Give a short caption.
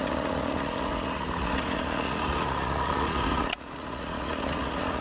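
Enduro dirt bike engine running under changing throttle while riding a trail, its pitch stepping up and down.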